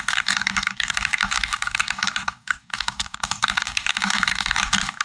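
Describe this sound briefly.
Fast, continuous typing on a Kemove K68SE mechanical keyboard: a dense stream of keystrokes.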